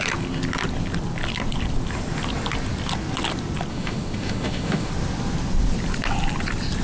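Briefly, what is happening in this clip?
Doberman chewing and crunching pork skin.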